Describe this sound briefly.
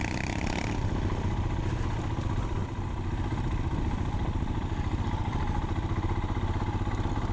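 A Royal Enfield motorcycle engine running steadily at a low cruise, heard from the rider's own bike, with tyres on a loose gravel track.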